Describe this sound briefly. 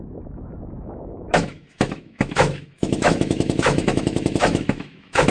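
Live fire from M16A4 service rifles and M240B belt-fed machine guns: after a low rumble.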